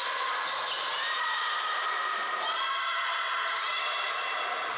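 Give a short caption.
Many high-pitched girls' voices shouting and cheering without pause in an echoing sports hall, with a few volleyball hits from the serve and rally.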